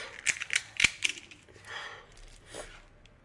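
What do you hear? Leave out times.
Pani puri (golgappa) being eaten close to the microphone: crisp fried puri shells cracking and crunching between the teeth, with wet chewing of the water-filled shells. The sounds come in irregular bursts with short pauses between mouthfuls.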